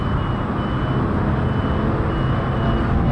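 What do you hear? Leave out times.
Steady outdoor traffic rumble and wind on the microphone, with a vehicle reversing alarm beeping at an even pace.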